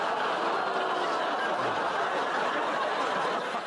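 Studio audience laughing together, a dense, sustained crowd laugh that eases off slightly near the end.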